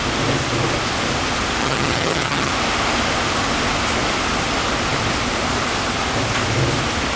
Soundscapes > Nature
Heavy Rain Downpour
Recorded during the rain of Cyclone Alfred, March 2025, Brisbane, Australia. Heavy rain with dripping onto outdoor brick surface and roof.